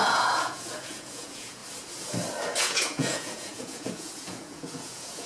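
Cloth rubbing and wiping inside a kitchen cupboard. A sharp knock at the start rings briefly, and a few lighter knocks and scrapes follow about three seconds in.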